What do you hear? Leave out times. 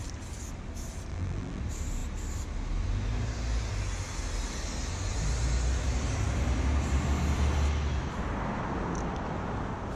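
Highway traffic passing close by.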